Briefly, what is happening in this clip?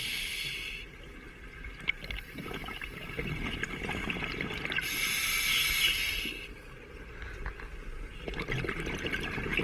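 Scuba diver breathing underwater through a regulator.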